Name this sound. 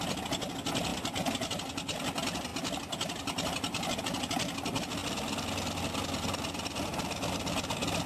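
aircraft engine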